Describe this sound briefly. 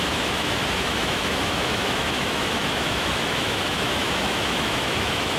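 Waterfall: white water pouring over a wide series of low rock ledges, a steady, unbroken rush of noise.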